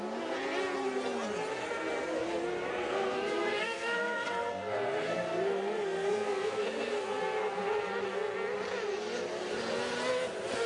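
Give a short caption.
Several racing engines revving, their pitch rising and falling as they speed up, slow and pass.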